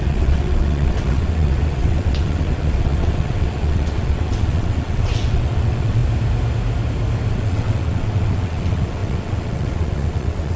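A train passing, heard as a steady low rumble that eases a little near the end, with a couple of faint clicks.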